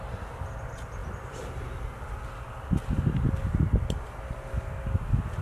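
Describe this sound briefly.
A driver striking a golf ball off the tee.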